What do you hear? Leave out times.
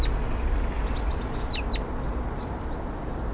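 A handful of short, high chirps from small songbirds, scattered through, over a steady low rumble that is the loudest sound.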